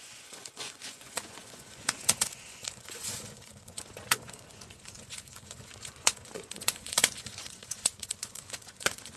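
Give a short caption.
Freshly lit kindling fire crackling and popping with sharp snaps inside a small hot-tent wood stove, its door open, as birch bark and split kindling catch.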